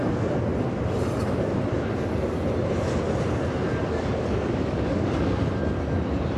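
Double-stack container well cars of a freight train rolling past: a loud, steady rumble of steel wheels on the rails, with a faint thin squeal coming and going a few times.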